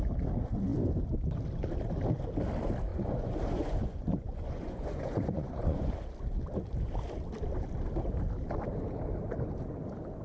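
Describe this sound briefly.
Wind buffeting the microphone over water splashing and sloshing around a wooden rowboat being rowed with oars.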